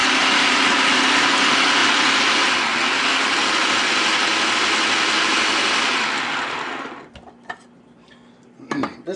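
Residential food processor running, its blade grinding cored apple pieces into a fine, near-liquid pulp, steady and loud; it is switched off about six and a half seconds in and spins down. A few light knocks and a voice follow near the end.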